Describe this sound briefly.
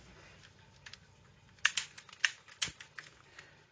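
Small objects being handled on a worktable.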